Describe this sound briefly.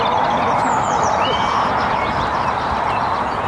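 Many small birds chirping and calling, with short quick notes scattered throughout, over a steady rushing background noise.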